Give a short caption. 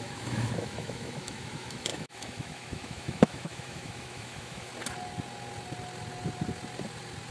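Small clicks, taps and scrapes of metal and plastic parts and a screwdriver as an angle grinder is put back together by hand: the armature is fitted and the brush holder screwed down.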